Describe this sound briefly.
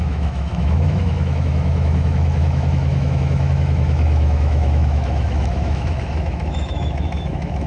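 C3 Chevrolet Corvette's V8 running at low speed.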